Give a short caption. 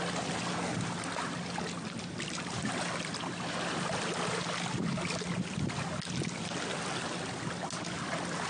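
Shallow lake water lapping and splashing around a wading golden retriever as it dips its head under to grab a stone off the bottom. There is a faint steady low hum and a few sharp clicks.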